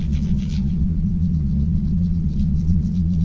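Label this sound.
hands rolling clay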